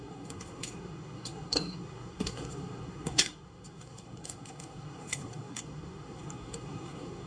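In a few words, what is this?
tool handling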